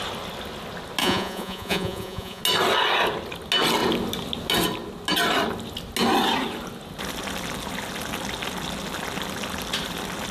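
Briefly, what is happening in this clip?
Tomato sauce sizzling in a cast-iron pan while it is stirred with a metal spoon that scrapes and clinks against the pan.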